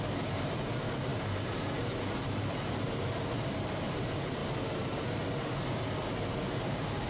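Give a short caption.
Steady rush of air over the canopy inside an ASK 21 glider's cockpit in flight, with no engine.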